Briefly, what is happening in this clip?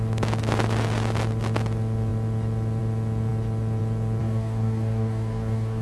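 Steady electrical buzz, a low hum with a stack of overtones, carried on the audio of an analog FPV video feed from a drone whose motors are disarmed.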